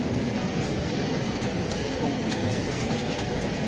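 Steady background rumble and hiss with no distinct events.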